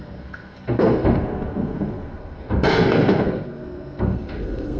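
Three loud bangs about a second and a half apart, each ringing out for a moment after the hit.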